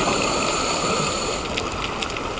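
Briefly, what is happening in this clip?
Underwater sound picked up through a dive camera's housing.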